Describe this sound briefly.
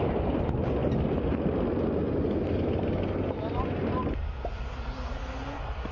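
Tracked armoured vehicles' engines running as they drive: a low steady drone that changes abruptly with each cut between clips.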